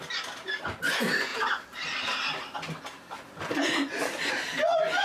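A small group of people laughing, mixed with bits of indistinct talk.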